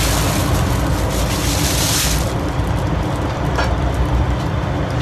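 Steady low background hum, with a rustling hiss over the first couple of seconds as an arm moves close over the cutting board, and a single light click later on.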